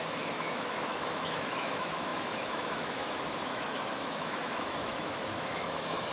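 Siemens Desiro electric multiple unit (SŽ series 312) standing at the platform, its onboard equipment running with a steady hum and hiss. About six seconds in, a high-pitched whine with many overtones starts up.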